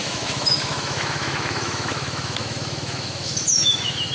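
Outdoor ambience with a steady, low, rapidly pulsing hum, one small click, and a few short high chirps near the end.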